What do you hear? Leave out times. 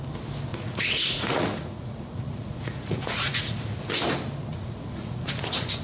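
Taekwondo uniform snapping and swishing with each punch, block and kick of a poomsae, about eight sharp swishes spaced unevenly, over a faint steady room hum.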